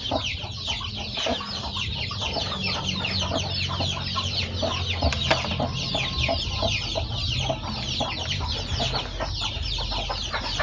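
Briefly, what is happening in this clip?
Newly hatched chicks peeping continuously, many rapid high cheeps overlapping.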